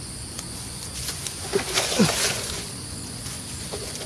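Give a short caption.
Steady high-pitched insect chorus at two pitches, faint throughout.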